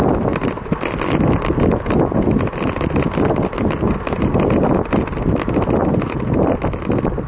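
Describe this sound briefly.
Wind buffeting the microphone of a camera carried on a moving bicycle: a continuous, gusty low rumble that rises and falls, with the rolling noise of the ride underneath.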